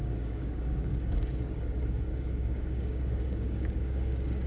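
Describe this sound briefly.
A car driving through city traffic: a steady low rumble of engine and road noise.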